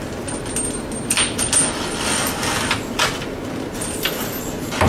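Scattered metallic clicks and light knocks, with a louder cluster near the end: a kitchen faucet and its braided steel hose clinking against a stainless steel sink top as the faucet is fed into its mounting hole.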